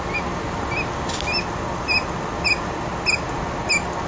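Newly hatched Japanese quail chick peeping: short, high chirps a little under two a second, getting louder after about a second and a half.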